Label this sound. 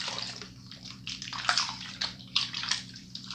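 hand washing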